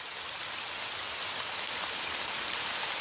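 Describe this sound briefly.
A steady, even hiss with faint scattered ticks.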